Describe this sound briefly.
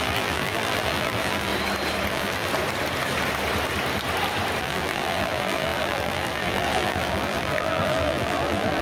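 Football stadium crowd cheering and applauding in a steady roar as the teams walk out.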